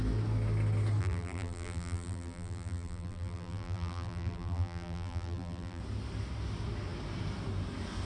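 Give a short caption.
A siren sounds over a steady low rumble.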